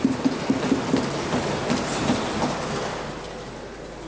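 Members of parliament thumping their wooden desks in approval: a dense, uneven patter of knocks that is loudest at first and thins out and fades over the last second.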